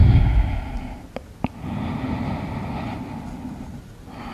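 Soft, slow breathing by a woman, heard as separate long breaths a couple of seconds apart. Two faint clicks come about a second in.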